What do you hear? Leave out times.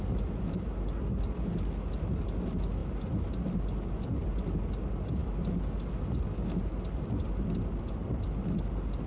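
Heavy thunderstorm rain falling steadily over a constant low rumble.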